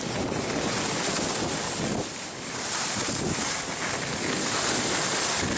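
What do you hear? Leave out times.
Wind rushing over the microphone of a skier's camera at speed, with the hiss of skis sliding on packed piste snow.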